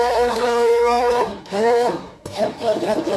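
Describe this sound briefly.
Hand-held immersion blender motor running in short bursts in a cream emulsion, its whine dropping in pitch at each stop and wavering as it works the mix.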